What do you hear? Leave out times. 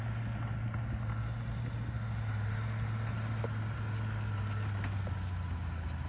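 Crawler bulldozer's diesel engine running under load as it pushes rocky soil.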